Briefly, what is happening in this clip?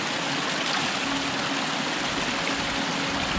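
A small mountain stream running and splashing over rocks, a steady wash of water noise.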